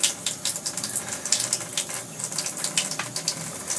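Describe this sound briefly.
Shower water running steadily and spattering onto a bathtub floor, with many small sharp splashes over the flow.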